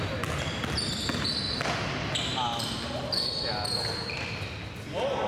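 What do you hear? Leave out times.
A basketball being dribbled on a wooden indoor court, with repeated sharp bounces, mixed with players' voices calling out during play, echoing in a large sports hall.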